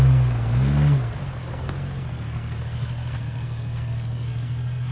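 Off-road vehicle engine revving up and back down twice in the first second or so, then running at a steady drone.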